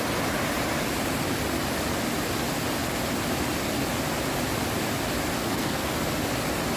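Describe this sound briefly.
Heavy rain falling and muddy floodwater rushing across a flooded field: a steady, unbroken hiss and rush of water.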